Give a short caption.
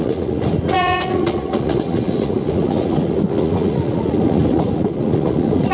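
A passenger train running along the track, heard from the side of a coach, with steady wheel-on-rail noise and clatter throughout.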